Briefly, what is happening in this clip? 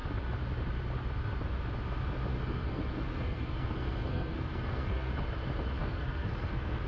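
Motorcycle engine running steadily at cruising speed under heavy wind rush, with tyre hiss on a wet road.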